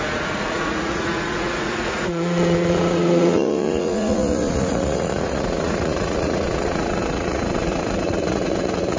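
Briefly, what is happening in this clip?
Yamaha RX-King two-stroke single with an aftermarket Windusari MHR expansion-chamber exhaust, held at wide-open throttle on a chassis dyno during a full pull toward about 8,800 rpm.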